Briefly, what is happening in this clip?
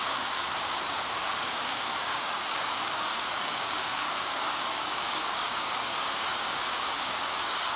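Small waterfall running steadily over rocks into a shallow pool, a constant even rush of splashing water.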